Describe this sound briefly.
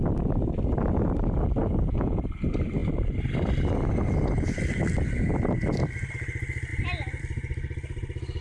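Yamaha TTR50's small four-stroke single-cylinder engine running as the dirt bike is ridden over gravel, with a loud, rough noise.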